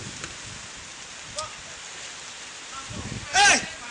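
Steady hiss of rain falling, with a short high-pitched yell near the end that is the loudest sound.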